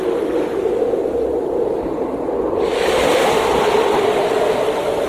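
Ocean waves washing in: a steady surf hiss that swells about three seconds in, as a wave breaks.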